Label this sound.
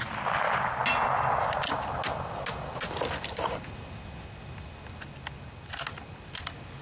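rifle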